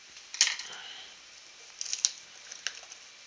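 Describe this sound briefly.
A cardboard trading-card blaster box being handled and opened by hand: a few sharp taps and clicks.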